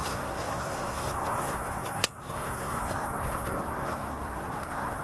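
Steady outdoor background hiss, with one sharp click about two seconds in.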